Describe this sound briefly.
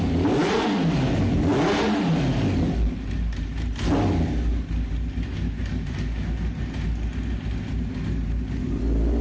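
Honda CBR four-cylinder motorcycle engine running with the carburettor intakes bare, airbox off.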